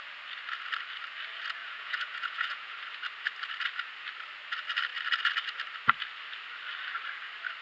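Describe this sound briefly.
Quick irregular clicking and clattering of a stickerless MoFangGe QiYi WuQue 4x4 speedcube being turned fast during a solve, in flurries with short pauses.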